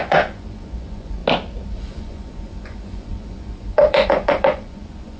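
Hard plastic toy teacups set down onto plastic saucers: three quick clacks near the start, a single one about one and a half seconds in, then a rapid run of about six clacks about four seconds in.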